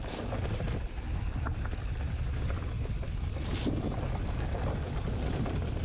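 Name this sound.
wind noise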